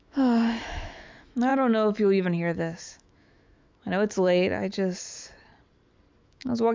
Speech > Solo speech
“If You’re Still Listening” (romantic / vulnerable / soft love confession)
A quiet, emotional love confession delivered like a late-night voice message. Ideal for romantic performances, soft narration, or poetic audio storytelling. Script: Hey. I don’t know if you’ll even hear this. I know it’s late. I just… I was walking home, and I passed that corner café—the one you liked, with the string lights that never quite worked. And for a second, it felt like you might be around the corner. Like I’d turn and see you there, looking surprised. Laughing. I don’t know what we were, or what we’re supposed to be now. But I miss you. Not in that desperate, please-come-back way. Just… I miss the way you saw the world. I miss how quiet felt full with you around. I don’t need you to say anything. I’m not expecting anything. But if you’re still listening… Just know: You mattered. You still do.